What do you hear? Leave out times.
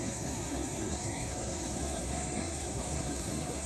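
Boeing 757's tail-mounted gas-turbine auxiliary power unit spooling up during a start: a steady rumble under a high whine that climbs slowly in pitch and grows louder.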